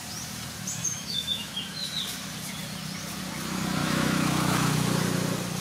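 Dry leaf litter rustling and crunching as macaques scuffle over a baby monkey, swelling loudest about four to five seconds in. A few short bird chirps sound in the background about a second in.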